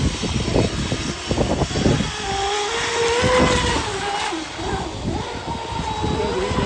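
Electric outboard motor of an RC F1 tunnel-hull racing boat whining as the boat runs at speed across the water, its pitch dipping and rising with throttle and turns. Gusty wind buffets the microphone underneath.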